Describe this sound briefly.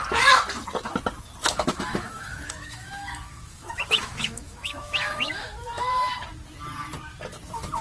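A gosling and a duckling peeping and giving short calls throughout, over frequent clicks and knocks of bills pecking at a plastic feeder.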